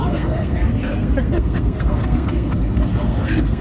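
Airliner cabin noise: a steady, loud low rumble, with faint voices in the background.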